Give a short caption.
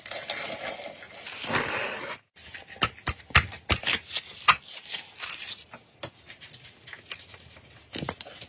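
Steel picks scraping and prying at the rusted parts of a pistol, with scattered metallic clicks and taps as crusted pieces and springs are worked loose.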